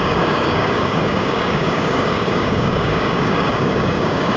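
Canister gas camping stove burning at a strong blue flame under a metal pot of water, a steady rushing of the burner that does not change.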